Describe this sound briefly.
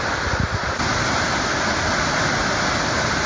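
Waterfall plunging onto rock and a pool: a steady, loud rush of falling and splashing water.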